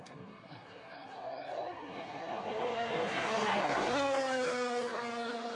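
Racing car engine approaching at high revs, getting louder with its pitch climbing, passing by close about three and a half seconds in, then its pitch dropping as it pulls away.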